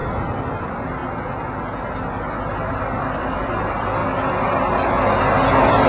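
A motor vehicle approaching on a road, its engine and tyre noise growing louder over the last couple of seconds.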